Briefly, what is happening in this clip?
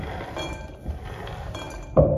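Freshly cut corn kernels swept by hand off a wooden cutting board into a glass bowl: irregular soft clattering and clinking of kernels dropping onto the glass.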